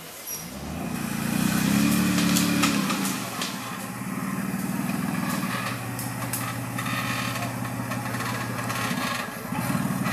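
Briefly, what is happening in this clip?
Off-road trial buggy's engine running under heavy load on a steep dirt slope, holding steady revs for most of the stretch.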